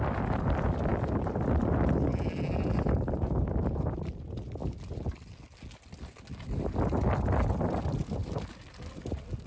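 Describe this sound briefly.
Freshly shorn sheep bleating as the flock runs out of the pen, over a loud, uneven rushing noise from the moving flock and the open air.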